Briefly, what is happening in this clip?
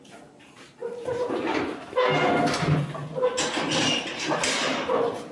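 Sheep being worked through a pen into a wooden handling chute: scattered bleating-like calls mixed with repeated clattering and knocking of hooves, gates and panels.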